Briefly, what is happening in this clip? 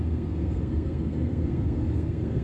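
Steady low cabin noise of a jet airliner in flight: the engines and rushing air, heard from inside the passenger cabin.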